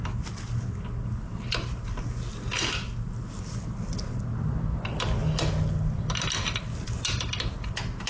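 Scattered sharp metallic clicks and taps of a hand tool working a motorcycle's chain adjuster bolt at the swingarm, a few isolated ones and then a cluster in the second half, over a steady low hum.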